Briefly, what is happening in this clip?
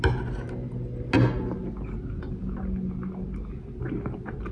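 A person chewing a mouthful of rice with stewed aubergine and dried fish, with small mouth clicks and smacks.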